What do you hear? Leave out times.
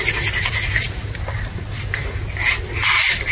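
Wooden stir stick stirring pigmented resin in a paper cup: a few faint scraping strokes against the cup.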